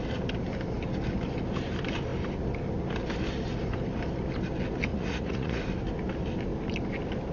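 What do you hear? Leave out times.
Steady low hum of a car's cabin, with small scattered clicks and crunches of chewing a fried chicken tender and of fingers picking fries out of a paper box.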